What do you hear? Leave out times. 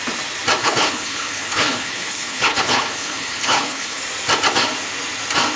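Ol49 steam locomotive standing in steam.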